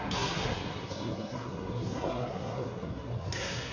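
Two sharp hits echoing in a large sports hall, about three seconds apart, with a brief high squeak between them, typical of shuttlecock strikes and shoe squeaks on a badminton court.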